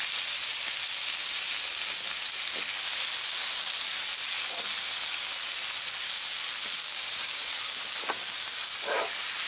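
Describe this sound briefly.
Dry-aged steaks and onion slices sizzling steadily on a hot griddle pan, with a few sharp clicks of metal tongs against the pan as the meat is turned.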